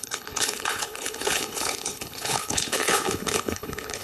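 Foil wrapper of a Panini Player of the Day basketball card pack crinkling as it is torn open, a dense run of irregular crackles, loudest about three seconds in.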